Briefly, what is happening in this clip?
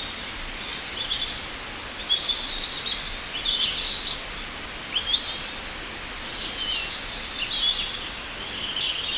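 Small birds chirping and twittering: many overlapping high, quick calls and short trills over a faint steady background hiss.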